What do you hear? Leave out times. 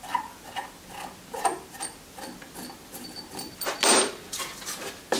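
Wooden knocks and clatter from an old log swing being handled and taken apart on a wooden workbench.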